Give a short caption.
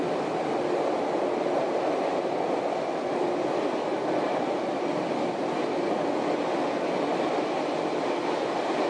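Interior running noise of a 413/455-series electric multiple unit travelling at steady speed: a dense rumble of wheels on rail, with the steady hum of its MT54 traction motors holding one pitch, heard inside the car in a tunnel.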